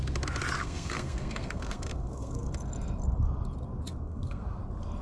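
Light clicks and rattles of small hard objects being handled, thick in the first second and then scattered, over a low steady rumble.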